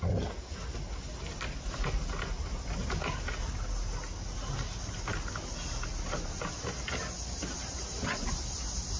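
American bully puppies moving about on a turf-covered wooden platform: scattered light knocks and ticks, with one louder low thump just after the start. A steady high insect chirring runs underneath.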